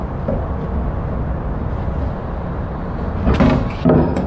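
Steady low hum of a large shop, then near the end three short knocks and creaks of plywood panels being pushed and handled on a wooden workbench.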